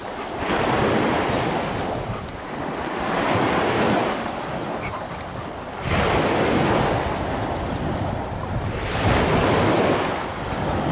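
Sea waves washing onto the beach, swelling and ebbing about every two to three seconds, with wind buffeting the microphone.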